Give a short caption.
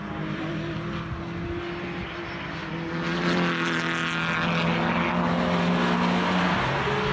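Time-attack race cars running at speed on the circuit, their engines revving hard as they pass. Two passes stand out.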